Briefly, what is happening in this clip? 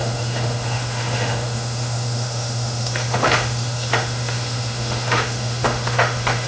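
Minced garlic and green onion whites frying in oil in a nonstick wok, sizzling, over a steady low hum.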